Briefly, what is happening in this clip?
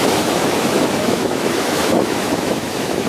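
Heavy ocean surf breaking and washing up the sand in foamy rushes, swelling and ebbing in long surges.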